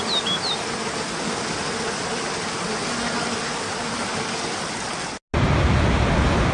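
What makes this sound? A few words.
waterfall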